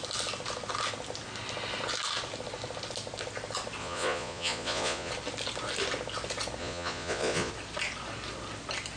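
Close-up eating sounds of whole fried croaker: chewing and mouth clicks with crackles of the crisp fried skin, and fingers picking meat off the bones. One louder crackle comes nearly two and a half seconds in.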